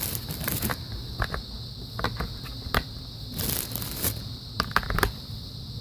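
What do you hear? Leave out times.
Batteries being loaded into a weather radio's battery compartment by hand: a string of scattered plastic clicks and knocks with some rustling handling noise.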